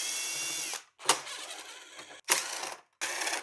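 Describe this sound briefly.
Cordless drill/driver spinning a nut off a steel hold-down bar on a battery's cell pack.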